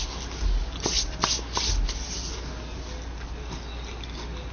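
A few quick rustling swishes in the first two and a half seconds from hands moving and rubbing close to the microphone, over a steady low hum.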